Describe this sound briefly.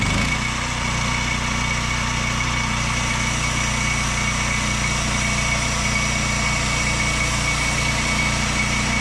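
Small gasoline engine of a Woodland Mills HM122 bandsaw mill running steadily.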